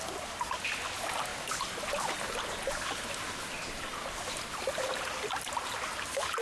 I'm working on a new sleep video and this is a mix I created in audacity of an underground lake.